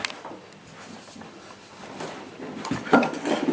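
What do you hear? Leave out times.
Handling noises from working with template materials and tools: scattered clicks and light knocks.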